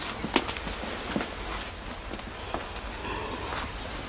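A few faint, irregularly spaced clicks of footsteps, shoes on a hard floor.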